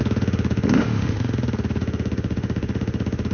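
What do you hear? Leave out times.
Beta 500 RR-S single-cylinder four-stroke dirt bike engine idling through its stock exhaust and factory silencer.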